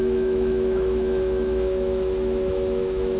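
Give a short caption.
Sustained ringing tones of a meditation drone, some held steady and some pulsing.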